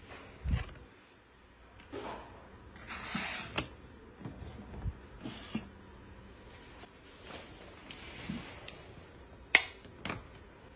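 Light handling noises of small objects being picked up and set down: scattered taps, rustles and clicks, with a low thump about half a second in and a sharp click about nine and a half seconds in.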